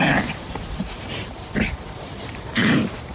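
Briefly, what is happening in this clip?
Terrier puppy play-growling as it tugs at a garden hose.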